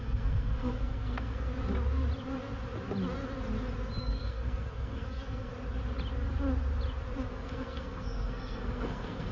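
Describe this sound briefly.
Honeybees buzzing over an open, crowded hive, a steady hum, with a few sharp clicks as a metal hive tool pries at the wooden frames.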